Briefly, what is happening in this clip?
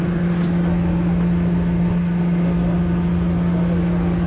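Steady, unchanging hum of the party boat's engine.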